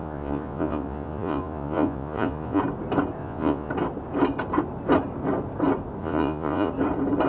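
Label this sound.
tire changer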